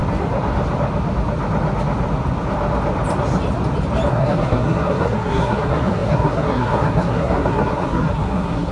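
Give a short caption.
Interior running noise of an SMRT C751B train at speed: a steady rumble of wheels on rail with light clatter.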